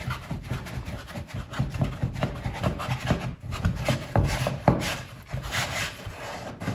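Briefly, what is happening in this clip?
Palms rolling a rope of soft egg dough back and forth on a floured wooden pastry board: faint, repeated rubbing strokes.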